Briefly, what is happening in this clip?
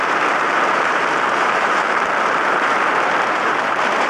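Steady rush of airflow and engine noise aboard a weight-shift microlight trike in flight, loud and unchanging, with wind buffeting the microphone.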